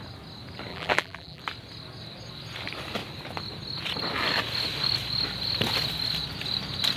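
Crickets chirping in a steady, high, pulsing trill that grows louder through the clip. Over it come a few sharp crunching steps and rustles through dry leaves and palm fronds, the loudest a little over half a second in.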